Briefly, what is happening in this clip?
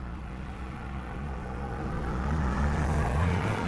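Road traffic on the adjacent road: three cars pass one after another, each a rush of sound that swells and fades, over a steady low traffic rumble.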